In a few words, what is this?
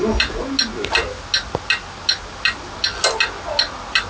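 mantel clock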